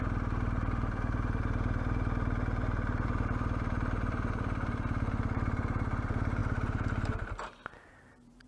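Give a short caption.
Motorcycle engine running at low road speed, with wind noise on the rider-mounted microphone.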